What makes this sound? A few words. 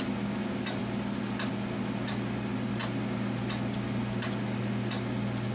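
clock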